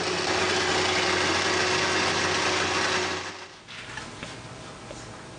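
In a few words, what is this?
blender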